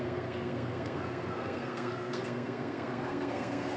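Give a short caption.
Metro train running through the station.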